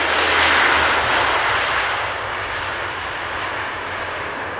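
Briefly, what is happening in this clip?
Engine noise of a passing airplane.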